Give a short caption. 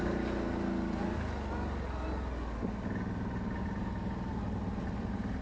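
ATV engine running while riding, its speed rising and falling several times with the throttle.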